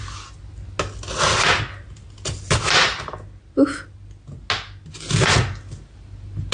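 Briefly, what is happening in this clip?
An onion being peeled and cut on a cutting board.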